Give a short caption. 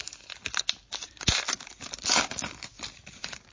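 Foil wrapper of a baseball card pack crinkling and being torn open by hand.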